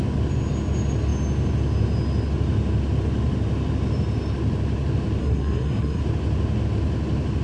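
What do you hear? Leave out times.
Cummins ISL9 diesel engine of a 2012 NABI 40-foot transit bus, heard from on board as it runs. A steady drone.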